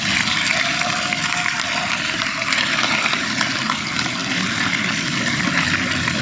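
Audience applauding: a steady patter of many claps.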